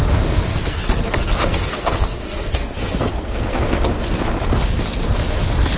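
Mountain bike riding over a dirt trail: a steady rumble with frequent clicks and rattles from the tyres and bike, and a faint high chirping from about a half to two seconds in.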